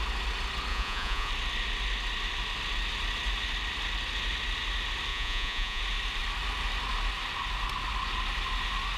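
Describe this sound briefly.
Racing kart engine running hard at speed, heard from on board the kart, its note drifting up and down through the corners. Wind rush on the microphone runs under it throughout.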